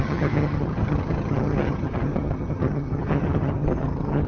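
Steady road noise from riding a motorcycle in traffic: engine and vehicle noise under wind rushing over the microphone.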